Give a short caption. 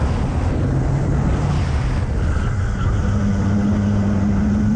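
Racing kart engine at full race pace, recorded on board.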